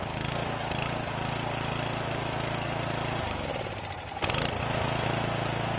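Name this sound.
lawn mower engine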